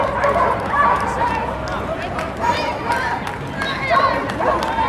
Museumplein, Amsterdam, Nederland - Love, freedom, no dictatorship
Weekly demo against corona measures
Noord-Holland, Nederland